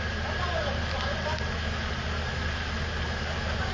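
Steady low rumble of Nile cruise ship diesel engines running while the ships moor alongside each other, with indistinct voices in the background and a single sharp click about one and a half seconds in.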